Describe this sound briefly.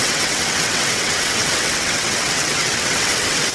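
Steady rain falling through tree leaves: an even, unbroken hiss that holds level throughout.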